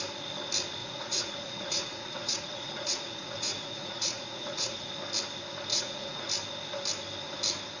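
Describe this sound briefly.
KUBOL band saw sharpening machine's abrasive wheel grinding the teeth of a 10 mm-pitch band saw blade one tooth at a time.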